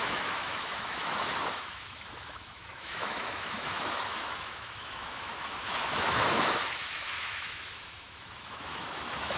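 Small waves breaking and washing up a sand-and-pebble beach, the hiss of the surf swelling and fading every few seconds.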